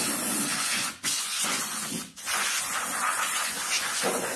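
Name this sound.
air blow gun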